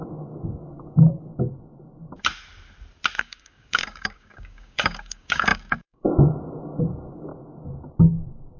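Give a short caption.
Suppressed 300 Blackout AR-15 firing a string of subsonic 220-grain rounds into a cinder block, bullets smacking into the block and breaking it apart. Many sharp shots and impacts come in quick succession, in two runs.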